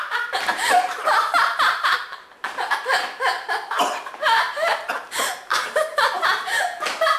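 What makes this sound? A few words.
laughter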